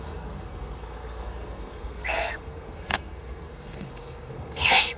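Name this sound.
owl chick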